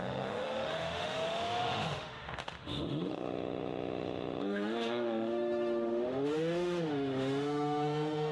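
Twin-turbo V8 of a Mercedes-AMG C63 S Estate with decat downpipes and a full titanium iPE exhaust, revving hard. The engine note climbs for about two and a half seconds, drops sharply with a few pops, then climbs again through a longer pull and cuts off near the end with more crackles.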